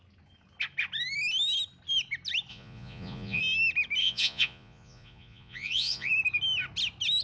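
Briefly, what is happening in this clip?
Oriental magpie-robin (kacer) singing loudly.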